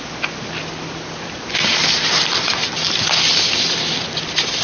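Paper wrapper of a chocolate bar crinkling and snapping as its folded end is worked open. It starts about two seconds in, after a quiet start.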